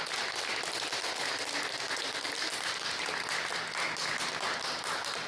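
Audience applauding at the end of a piece, with many separate claps heard in the applause, fading away near the end.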